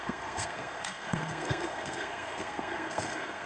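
Footsteps on a forest trail over a steady hiss, with two sharp snaps about a second in, a third of a second apart, and a few lighter ticks.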